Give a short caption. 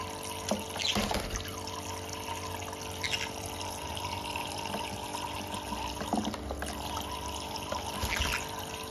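Water running in a thin steady stream from a pet bird bath's small faucet into its basin, with a faint steady hum under it. A few brief splashes break in here and there.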